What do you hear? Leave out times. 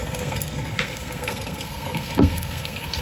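Steady rain and running water heard from behind window glass, with scattered ticks of drops.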